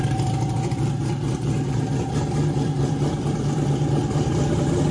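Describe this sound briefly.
Twin-turbocharged 427 cubic-inch Dart-block V8 idling steadily just after its first start-up, with no revving.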